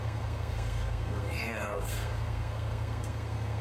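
Steady low electrical hum from an idle, amplified electric guitar rig, with a brief murmured word from a man's voice about halfway through.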